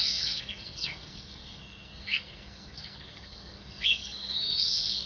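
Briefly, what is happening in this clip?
Birdsong.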